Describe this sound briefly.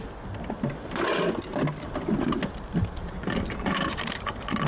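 Metallic clicks and rattles of a machine gun being handled.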